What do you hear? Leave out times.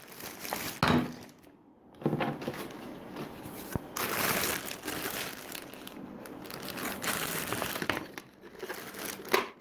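Clear plastic bag wrapped around a handheld vacuum cleaner crinkling and rustling as it is handled, in irregular bursts with a few sharp clicks.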